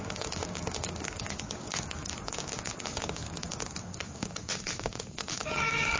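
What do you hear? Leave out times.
Crackling fire of a burning garden shed, with many sharp irregular pops and snaps.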